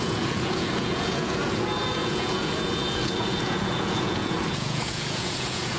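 Gas burner flame running steadily under a steel wok of sliced onion, capsicum and carrot. About four and a half seconds in, a hissing sizzle rises as the vegetables are tossed with a metal ladle, with a few clinks of ladle on wok near the end.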